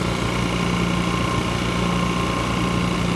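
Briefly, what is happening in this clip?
1960 Allis-Chalmers D14's four-cylinder gasoline engine running steadily at an even speed. A single sharp click is heard late on.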